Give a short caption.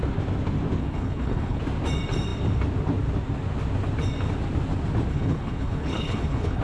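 Miniature steam train rolling steadily along its track, a continuous rumble with clickety-clack of the wheels on the rail joints.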